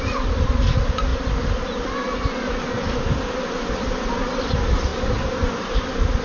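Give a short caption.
A colony of honeybees buzzing around an open hive, a steady hum.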